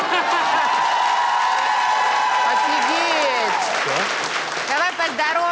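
A person's long, high-pitched squeal, held steady for about three and a half seconds and dropping away at the end, over clapping; short excited voices follow.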